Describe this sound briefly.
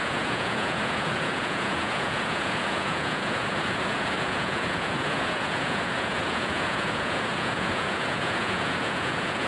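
Torrent of muddy floodwater rushing and cascading over steps, a loud, steady rush of water.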